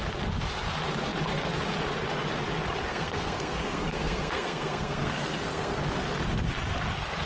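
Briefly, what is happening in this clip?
Gravel bike tyres crunching and hissing on a gravel road as a big pack of riders rolls past, a steady rain-like wash of noise with scattered small stone ticks. Irregular low gusts of wind buffet the microphone.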